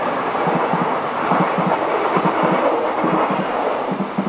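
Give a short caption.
Container freight train hauled by an EF210 electric locomotive passing over a level crossing, its wheels clattering rhythmically over the rail joints as the wagons roll by.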